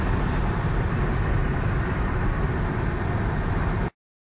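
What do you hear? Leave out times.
Steady road and engine rumble heard from inside a moving car's cabin. After a sudden cut, quieter traffic noise follows.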